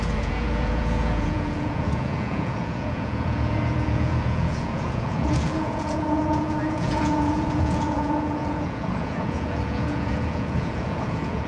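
Scania CN270UB city bus heard from inside the passenger cabin while driving: engine and drivetrain running steadily with a steady whine over road and tyre noise. The deepest rumble eases about one and a half seconds in.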